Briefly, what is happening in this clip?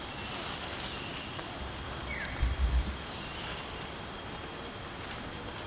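Forest insects droning in one unbroken high-pitched tone, with a few brief low thumps and faint rustling clicks here and there.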